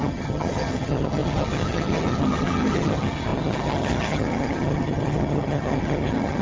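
Train running on the rails at speed, heard close up from a moving train: a loud, continuous rush of wheels on track with clickety-clack knocks over rail joints, as freight wagons pass close by on the next track.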